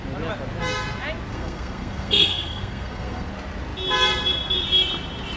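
Vehicle horns honking in street traffic: a short toot about two and a half seconds in, then a longer steady horn blast of about a second and a half near the end, over a low traffic rumble.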